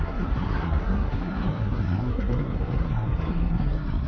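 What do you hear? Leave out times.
Wind buffeting the microphone of a camera on a road bike ridden at speed, with road noise beneath.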